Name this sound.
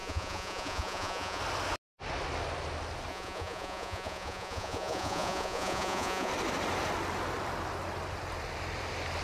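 sea waves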